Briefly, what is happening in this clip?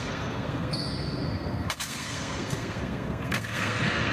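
Honor guard drill: about eight sharp cracks of rifles and boots striking in turn, each ringing out in the stone hall's long echo, over a steady background hubbub.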